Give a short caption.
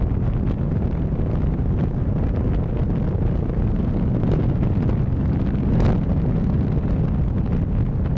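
Steady, loud wind rumble on the microphone of a moving vehicle, with the vehicle's running noise underneath.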